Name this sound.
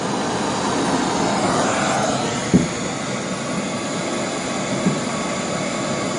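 gas torch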